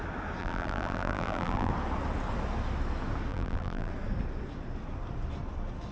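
City avenue traffic: a steady rumble of engines and tyres, with a vehicle passing close that swells up about one and a half seconds in.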